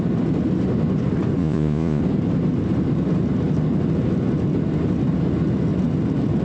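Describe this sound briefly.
Steady cabin noise of a Boeing 737-800 climbing after takeoff: its CFM56-7B jet engines and the airflow over the fuselage make a loud, even low rumble heard from inside the cabin.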